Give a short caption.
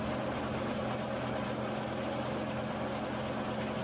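Massey Ferguson 520 Super II combine harvester running steadily, its diesel engine and machinery droning while it unloads grain through its auger.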